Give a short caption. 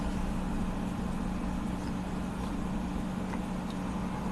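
Steady low hum with a constant tone, with a few faint clicks.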